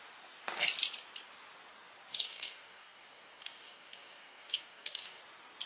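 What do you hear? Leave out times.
Light clicks and taps of a die-cast Tomica toy bus being handled in the fingers, scattered irregularly.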